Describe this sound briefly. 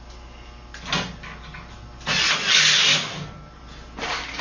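Sheet-metal and tool handling noises at a furnace's filter rack.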